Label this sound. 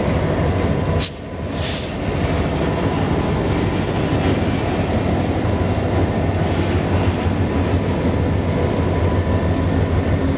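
diesel locomotive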